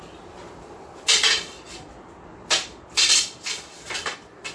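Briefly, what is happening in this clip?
Wooden practice swords clacking together as two sparrers strike and parry: a quick, uneven series of sharp wooden knocks.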